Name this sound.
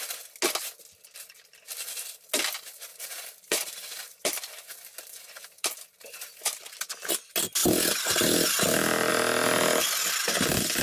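jackhammer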